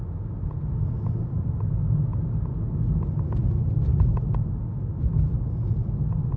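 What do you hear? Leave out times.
Car road noise heard inside the cabin while driving at speed.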